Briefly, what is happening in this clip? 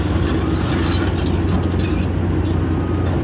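Heavy diesel machinery running steadily, a constant low engine drone.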